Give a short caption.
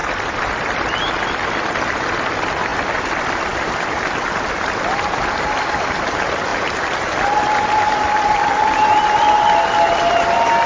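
A crowd applauding steadily, fading in after a brief silence.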